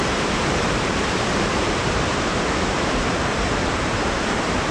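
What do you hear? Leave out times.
River water rushing through a canyon: a steady, even rush with no break, growing slightly louder.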